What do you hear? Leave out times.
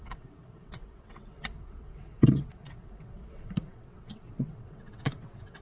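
Heat gun blowing hot air onto the phone's screen to soften its adhesive.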